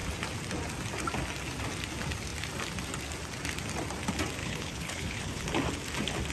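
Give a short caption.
Heavy rain and hail pelting the asphalt of a parking lot: a steady hiss of downpour dotted with sharp ticks of hailstones striking.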